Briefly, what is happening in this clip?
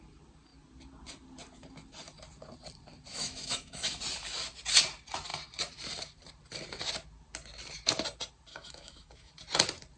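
Poodle chewing and gnawing a cardboard tube: irregular rubbing, scraping and tearing with sharp clicks scattered throughout.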